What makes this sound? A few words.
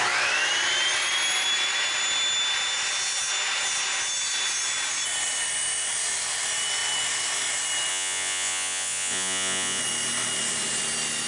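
circular saw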